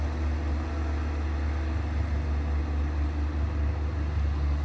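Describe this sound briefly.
Caterpillar 320B hydraulic excavator's diesel engine running under load with a deep steady rumble as it digs and loads dirt into a dump truck, its note wavering with the hydraulic work.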